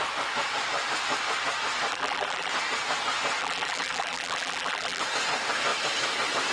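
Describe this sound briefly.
Steam locomotive pulling a train of coaches, its exhaust beats quickening and growing steadily louder as it approaches, with hissing steam.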